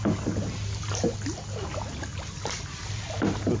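Wooden oar working a small rowing boat, with a few short sharp knocks and splashes at uneven intervals over a steady low hum, and brief faint voices.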